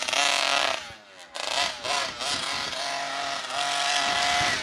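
RCMAX 80cc two-stroke gas engine in an RC monster truck revving hard as it drives: a burst of throttle, a drop, a couple of quick blips, then a long steady high-rpm run that falls off just before the end. The engine is running rich, still in break-in on its first tank.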